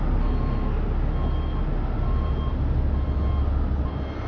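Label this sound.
backup alarm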